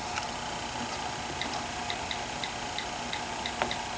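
iPad on-screen keyboard key clicks as a password is typed: a quick run of about eight light ticks, a few per second, starting about one and a half seconds in.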